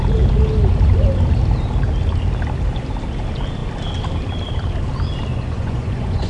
the city, the country & me: may 7, 2011
Wermelskirchen, Germany, 7 May